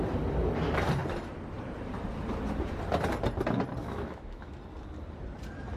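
Steady low rumble of an airport jet bridge at the aircraft door, dropping about one and a half seconds in as the walker passes into the terminal. A short cluster of clattering knocks follows a little later.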